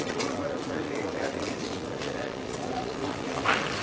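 A bird cooing, pigeon-like, against faint background voices, with a few small scattered clicks.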